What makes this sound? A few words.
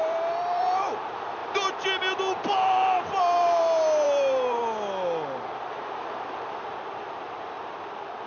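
commentator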